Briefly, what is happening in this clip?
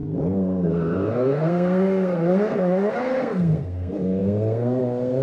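Yamaha Tracer 9 GT's 890 cc inline-three engine pulling away hard, revving up through the gears, its pitch climbing and dropping back at each gear change.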